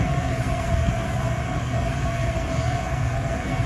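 A steady low background hum with a faint constant tone, unchanging throughout, with no distinct handling sounds.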